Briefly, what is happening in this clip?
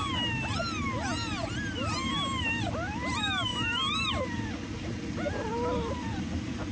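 Newborn kittens meowing loudly, high thin cries that rise and fall, coming quickly one after another and overlapping. They are calling for their mother's attention.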